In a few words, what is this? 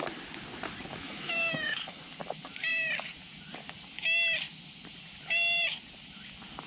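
cat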